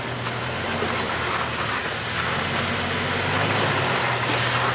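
Lifted Jeep's engine running steadily at low revs as it crawls over boulders.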